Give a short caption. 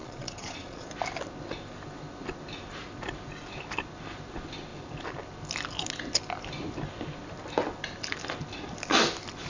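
Chewing and biting.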